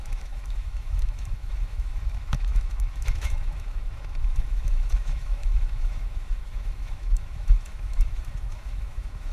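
Wind buffeting the microphone of a camera on a moving road bicycle, with tyre noise from the concrete path and a couple of brief clicks about two and a half to three and a half seconds in.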